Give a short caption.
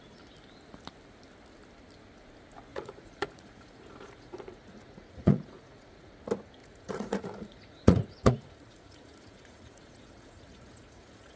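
Steady rush of flowing river water.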